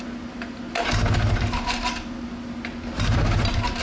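Rotax 670 twin-cylinder two-stroke snowmobile engine being pull-started by its recoil starter: two hard pulls about two seconds apart, each cranking the engine over with a brief rattling chug that dies away without the engine catching.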